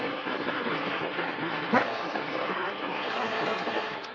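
Heavy rain falling in a steady downpour, with a brief rising sound about two seconds in.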